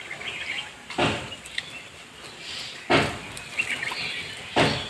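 Sucking and chewing at the raw, fibrous pulp of a palmyra palm fruit seed: three short slurps about two seconds apart. Faint bird chirps sound between them.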